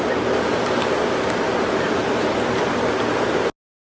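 Steady, even background hiss with no voice, cutting off suddenly to dead silence near the end.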